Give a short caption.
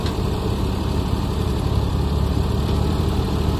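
Ford 4000 tractor's engine running, its level rising and falling in a few louder stretches as the tractor works its front-loader bale grapple to clamp and lift a bundle of small square hay bales.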